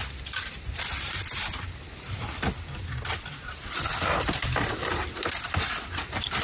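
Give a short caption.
Irregular clicks, knocks and rustling from hands-on work, over a steady high insect trill.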